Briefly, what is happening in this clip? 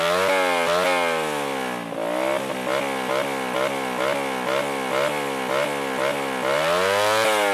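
Tuned Suzuki Shogun 110 four-stroke single, built for high compression with a 54.5 mm piston, being revved through an aftermarket exhaust.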